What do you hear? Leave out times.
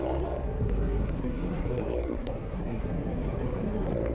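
Riding noise from a Yamaha Mio scooter at cruising speed: its small single-cylinder engine running steadily under wind rush and low buffeting on the camera's microphone.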